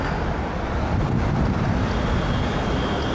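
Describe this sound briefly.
Steady city road traffic noise.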